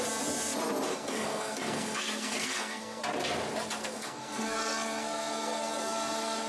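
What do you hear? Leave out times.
Ron Arad's 'Sticks and Stones' machine running with a steady motor hum.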